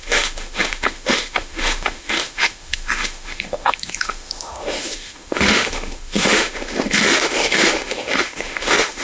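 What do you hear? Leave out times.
Close-miked eating: a person chewing and crunching pink balls spooned from a bowl of milk, with many sharp, irregular crunches.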